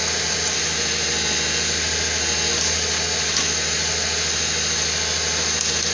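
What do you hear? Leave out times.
Komatsu 901XC harvester's diesel engine and hydraulics running steadily, with a constant hydraulic whine.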